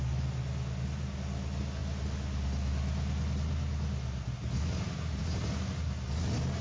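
Car engine running at steady revs, a low drone, with short bursts of hiss over it in the last couple of seconds.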